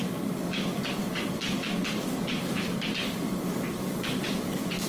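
Chalk writing on a chalkboard: short, irregular scratchy strokes and taps, several a second, over a steady low hum.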